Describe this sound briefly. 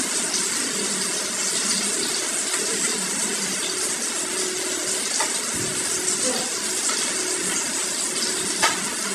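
Hot oil sizzling steadily in a wok as food deep-fries on a gas stove, with a few light clicks of a utensil.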